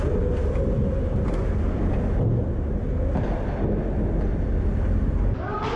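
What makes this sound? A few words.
ice skating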